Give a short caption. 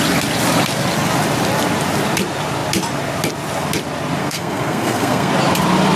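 Long knife scaling a giant grouper.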